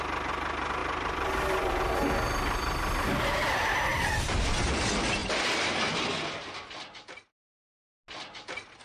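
A tractor engine sound running steadily, then a loud crash about halfway through as the model tractor collides with a toy locomotive. Afterwards the sound tails off, cuts out briefly, and returns more faintly near the end.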